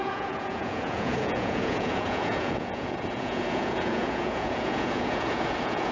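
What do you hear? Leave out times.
FlixTrain locomotive-hauled passenger train running into the station.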